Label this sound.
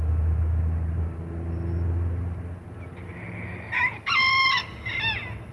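rooster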